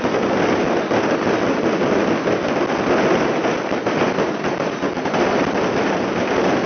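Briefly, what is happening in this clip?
Fire lion fireworks going off at close range: a dense, unbroken crackle of firecrackers and sparking fireworks.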